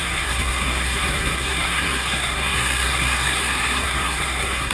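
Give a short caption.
Heavy equipment engine running with a steady low rumble.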